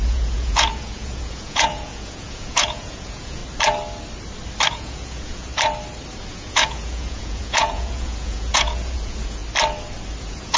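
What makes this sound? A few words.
ticking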